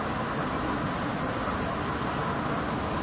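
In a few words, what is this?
insects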